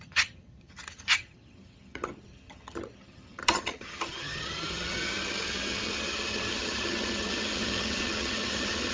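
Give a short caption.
Light plastic clicks and taps as toy food pieces are handled. Late on, a small battery-powered toy blender motor starts, its whine rising briefly before it settles into a steady hum.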